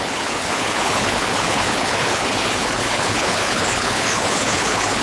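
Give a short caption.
Swollen river in flood: fast brown floodwater rushing and churning in a steady, loud rush.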